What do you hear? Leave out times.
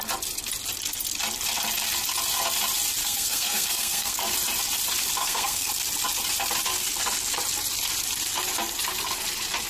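Crushed ballast stone pouring and clattering out of a tipping tractor trolley, a dense rattle of stones.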